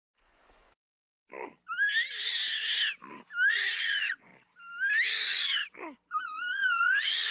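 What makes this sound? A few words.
orangutan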